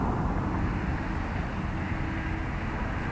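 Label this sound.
wind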